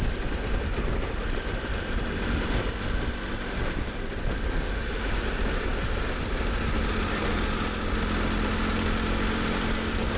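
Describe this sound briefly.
Motorcycle being ridden along a road: a steady rush of wind buffeting the microphone.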